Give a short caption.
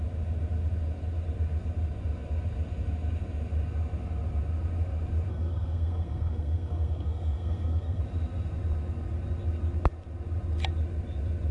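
Cabin noise of an Airbus A310-300 on its approach, heard inside the cabin beside the wing engine: a steady deep rumble of the jet engines and airflow.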